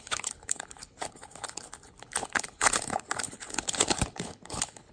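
Plastic foil wrapper of a baseball card pack crinkling as it is opened and handled: a dense run of crackles that dies away near the end.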